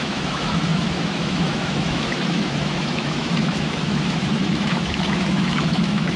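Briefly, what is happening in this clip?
Water lapping and gurgling against a moving kayak's hull, over a steady low drone.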